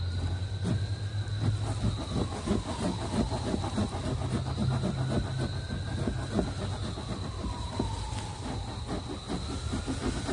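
Sheffield folding drywall/wood saw cutting into a tree trunk by hand: steady back-and-forth rasping of the teeth through the wood.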